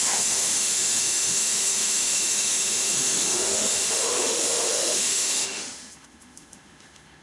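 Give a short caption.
Kärcher K2 electric pressure washer running, its water jet hissing against a car's alloy wheel and door panel over a steady motor whine.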